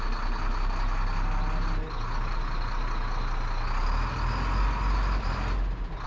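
Heavy diesel truck engine running steadily, a continuous low rumble with a faint high whine above it.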